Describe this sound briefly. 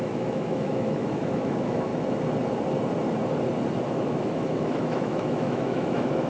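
Steady hum and rumble of trains in a large station train shed, with a constant mid-pitched whine running through it.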